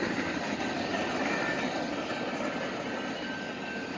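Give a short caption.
A BNSF freight train of tank cars, boxcars and flatcars rolling past at a grade crossing: steady wheel and car rumble with the click of wheels over rail joints.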